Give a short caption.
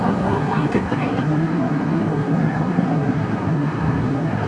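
Steady road and engine noise heard inside the cabin of a moving car.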